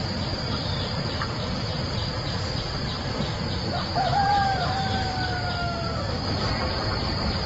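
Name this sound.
rooster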